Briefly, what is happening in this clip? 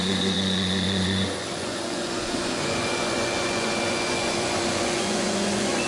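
CNC router spindle cutting a sheet, with the dust extraction on its brush-shoe hood running: a steady, loud machine noise with a high whine.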